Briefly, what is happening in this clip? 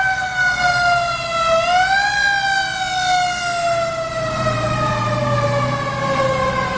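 Fire engine siren wailing as the engine passes.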